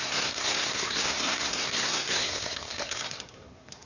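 Clear plastic wrapping crinkling as a doll is pulled out of it. The crinkling is dense and busy, dies down about three and a half seconds in, and leaves only a few faint clicks.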